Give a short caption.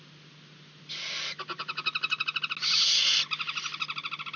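Barn owl nestlings calling in the nest box.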